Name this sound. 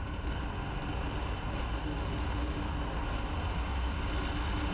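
motorcycle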